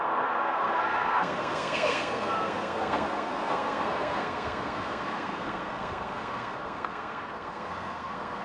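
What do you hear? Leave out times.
A tractor-trailer tanker truck driving past on gravel: engine and tyre noise build to a peak and fall away as it passes. This happens several times, and in one place the sound cuts in suddenly.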